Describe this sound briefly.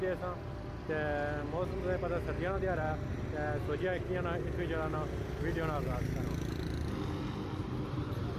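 A man talking over the steady low rumble of street traffic, with motor vehicles and motorcycles passing.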